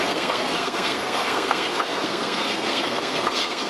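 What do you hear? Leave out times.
Heritage twin-engined diesel-hydraulic locomotive hauling a train at speed, heard at an open window close to the locomotive: steady running noise with wheels clicking over the rail joints.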